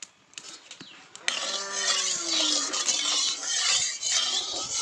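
A spatula scraping across the bottom of an aluminium kadai as it spreads hot mustard oil. A loud, dense scraping hiss starts suddenly about one and a half seconds in and carries on until near the end.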